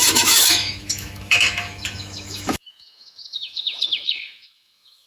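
A metal spatula scraping and clattering against the steel plate of an electric bread oven as a loaf is slid in, over a low hum, cut off suddenly about two and a half seconds in. Then a short run of faint bird chirps.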